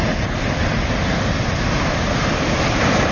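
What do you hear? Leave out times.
Ocean surf breaking and washing up a sandy beach, with heavy wind buffeting on the microphone.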